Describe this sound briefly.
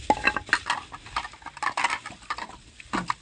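Metal cooking pots and utensils clinking and knocking against each other.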